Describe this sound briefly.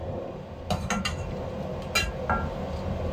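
A metal spoon clinking and scraping against a saucepan as vegetable soup is stirred and ladled out, in scattered sharp knocks.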